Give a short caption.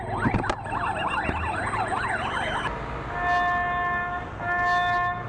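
A siren wails rapidly up and down, mixed with scattered clicks and knocks.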